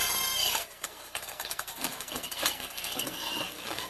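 Referee's pea whistle trilling for about a second near the end, blowing the play dead after the tackle pile-up, over voices from the crowd. Earlier, a held high tone cuts off under a second in.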